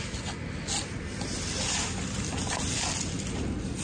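Broom sweeping dry fallen leaves across a concrete pavement into a dustpan: a few short scraping swishes.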